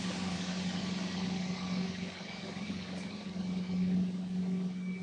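Fadal CNC vertical milling machine running: a steady hum with a loud hiss over it.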